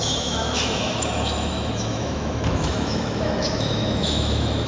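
Basketball bouncing on a hardwood gym court, with sneakers squeaking in short high-pitched chirps and faint voices.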